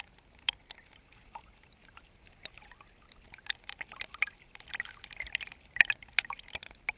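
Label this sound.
water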